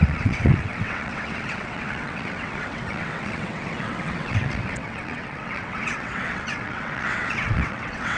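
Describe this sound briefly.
Dense, steady chorus of many birds calling and chattering, with harsh crow-like calls among it. A few low rumbling bursts break in.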